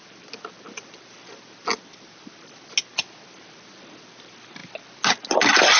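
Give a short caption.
Scattered small clicks and crackles from a plastic wrapper being handled.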